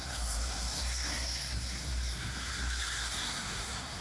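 Wind buffeting the microphone in uneven low gusts, with the faint rising and falling whine of radio-controlled cars racing on asphalt.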